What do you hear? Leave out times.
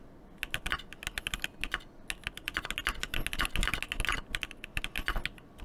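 Typing on a KBDFANS D84 gasket-mount mechanical keyboard with an aluminium plate, lubed and filmed L&F Lavender switches and ASA-profile keycaps: fast runs of keystrokes broken by short pauses.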